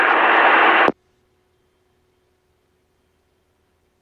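Aircraft VHF radio hissing with static at the tail of a transmission on the traffic frequency, cut off abruptly with a click about a second in, then near silence.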